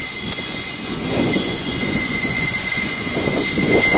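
InterCity 125 High Speed Train with Class 43 diesel power cars moving off, a steady high whine over a rumble that grows louder as the train comes closer.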